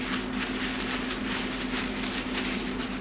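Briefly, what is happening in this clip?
Plastic bag rustling and crinkling as chicken pieces are squeezed and shaken in seasoned flour, over a steady low hum.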